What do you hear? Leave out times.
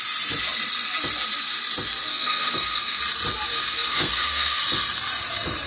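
Steam wand of a Dualit Espressivo espresso machine hissing steadily into a stainless steel jug of milk, heating and frothing it, with rapid small irregular pops underneath.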